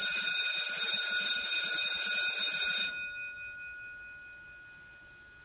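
An electric bell ringing continuously with a fast rattle for about three and a half seconds, then cut off, its tone dying away slowly.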